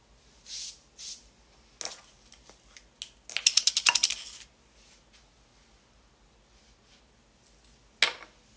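A small cosmetic jar being handled: a rapid run of light hard clinks and rattles lasting about a second near the middle. There are single sharp clicks about two seconds in and again near the end, with faint rustling.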